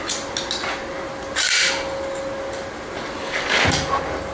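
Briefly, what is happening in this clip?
Steel bar clamps clinking and clanking metal on metal as they are slid into place and tightened on a glued timber beam, about half a dozen separate knocks and clicks, some with a short metallic ring.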